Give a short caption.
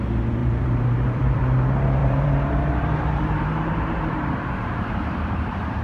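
A motor vehicle passing on the street.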